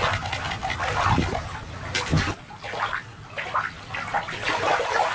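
Shallow water sloshing and splashing irregularly.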